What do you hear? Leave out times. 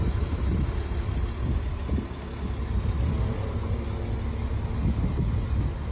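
A utility bucket truck's engine running steadily, with a low rumble, as its hydraulic boom lifts the bucket.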